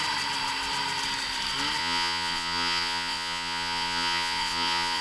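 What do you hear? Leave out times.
Arctic Cat ZR 6000 El Tigre snowmobile's 600 cc two-stroke twin running under way.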